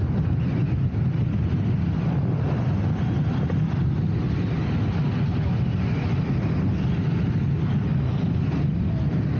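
Steady wind rush on the microphone with road noise while riding a Gotway RS HS electric unicycle at speed.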